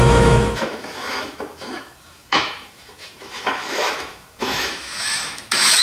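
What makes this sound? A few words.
drill press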